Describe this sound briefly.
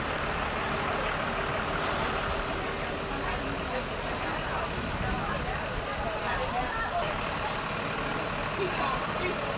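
Thomas Saf-T-Liner C2 school buses idling.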